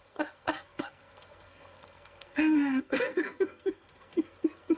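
Stifled laughter: two short bursts near the start, then a louder outburst about two and a half seconds in that breaks into a run of short ha-ha pulses, about four a second.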